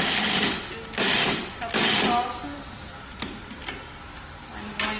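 Food processor pulsed three times in short bursts about a second apart, chopping a chunky chickpea and vegetable mixture. Short pulses rather than a continuous run keep the mix from being overmixed. A couple of faint clicks follow.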